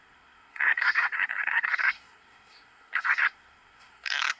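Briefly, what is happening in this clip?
Cactus wren singing its harsh, rasping chatter: three runs of quick grating notes.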